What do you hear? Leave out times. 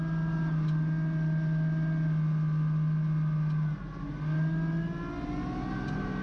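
Kubota LX2610 compact tractor's three-cylinder diesel engine running steadily under load while the front-mounted snowblower throws snow.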